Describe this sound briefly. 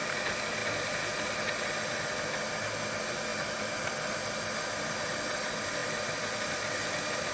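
Vertical milling machine spindle running with a steady motor and drive whine.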